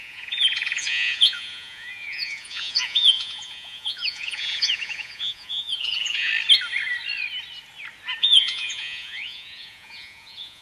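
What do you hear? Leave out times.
Songbirds chirping and singing: many quick, overlapping rising and falling whistled notes in bursts with short pauses between.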